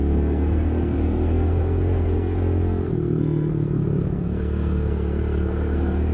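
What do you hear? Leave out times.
Pit bike engine running under way, its note rising and easing off repeatedly as the throttle is opened and closed.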